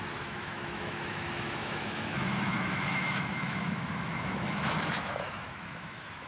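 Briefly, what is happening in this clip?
Road traffic: a vehicle passes.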